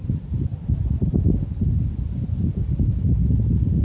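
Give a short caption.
Wind buffeting the microphone, a steady low rumble.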